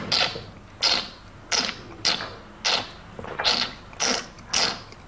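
Tea taster slurping tea through pursed lips: a quick run of short, sharp, hissing slurps, roughly two a second.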